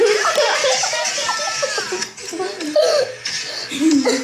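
A child giggling and laughing, the voice rising and falling, with a louder sharp sound about three seconds in and another near the end.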